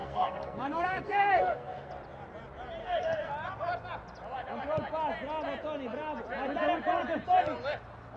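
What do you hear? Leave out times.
Players and coaches on a football pitch calling out to each other, in short shouts throughout.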